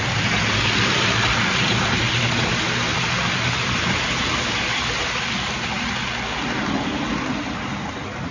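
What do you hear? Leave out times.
Model trains running on a layout.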